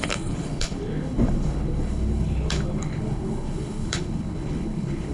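Sharp clicks, three of them a second or two apart, as a thin metal pry tool works along the seam of an ADATA HD330 portable hard drive's plastic case to open it.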